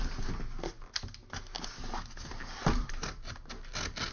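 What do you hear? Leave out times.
Knife blade slicing through packing tape and scraping along a cardboard box, with the box rustling and knocking as it is handled.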